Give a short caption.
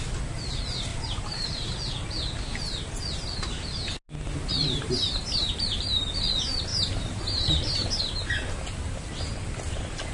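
Young chickens peeping: faint, rapid runs of short, high, falling peeps, repeated all through.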